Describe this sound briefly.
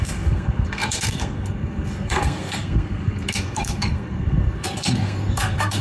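Socket ratchet clicking in short bursts as the cylinder head nuts on an air-cooled VW Beetle 1600 dual-port engine are loosened one after another.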